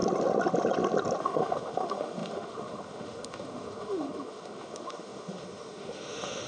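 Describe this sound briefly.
Scuba diver breathing through a regulator underwater.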